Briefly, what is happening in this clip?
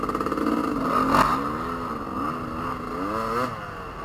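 Dirt bike engines revving, the pitch rising and falling again and again as the throttle is blipped.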